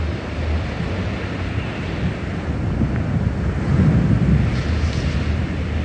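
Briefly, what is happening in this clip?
Wind buffeting the microphone in a low, unsteady rumble, rising and falling in gusts.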